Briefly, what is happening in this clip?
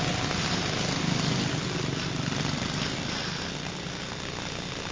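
Quarter midget race cars with single-cylinder Honda 160 engines buzzing as they circle the track.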